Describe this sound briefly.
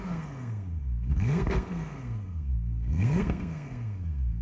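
Porsche 911 GT3 flat-six engine revved through a Zen Rage stainless valved exhaust.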